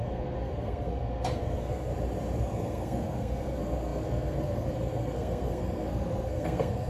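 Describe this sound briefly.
Inside an ET127 series electric train standing at a station: the steady low hum of its onboard equipment.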